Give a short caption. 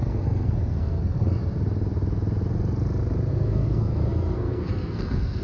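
Motor scooter engine running while riding slowly through traffic.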